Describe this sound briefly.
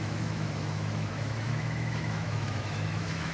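Engine of an off-road Jeep running as it drives past close through a mud pit.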